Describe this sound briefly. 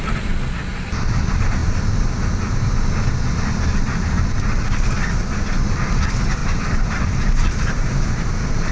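Steady engine and road rumble heard from inside the cabin of a moving long-distance coach bus. The tone of the rumble changes abruptly a couple of times.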